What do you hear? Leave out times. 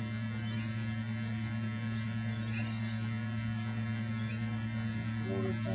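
A steady low electrical hum, with a few faint short high chirps above it.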